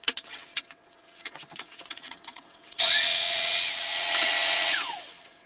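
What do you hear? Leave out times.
Festool TS55 FEQ track saw crosscutting plywood on its guide rail.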